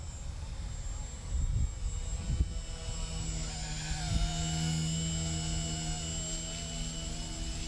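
Small electric RC helicopter (Blade 130 S mechanics in a LEGO Technic frame) whining with its rotors turning. The whine grows louder from about three seconds in as it comes in close to hover and land, and dips slightly in pitch near the end. Underneath there is a low rumble with a couple of knocks early on.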